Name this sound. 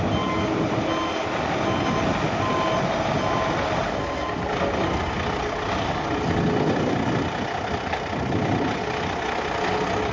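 truck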